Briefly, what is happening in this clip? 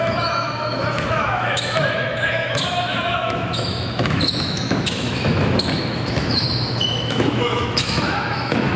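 A basketball game in a gym: a ball bouncing repeatedly on a hardwood court, with short high sneaker squeaks and indistinct shouts from players and onlookers echoing in the hall, over a steady low hum.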